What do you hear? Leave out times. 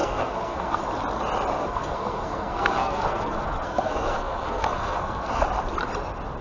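A hooked sea trout splashing and swirling at the surface of a shallow river, over a steady rush of flowing water.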